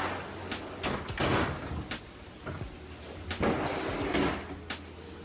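Tall cabinet doors being swung shut one after another: a string of knocks and thuds, with the loudest about a second in and again about four seconds in.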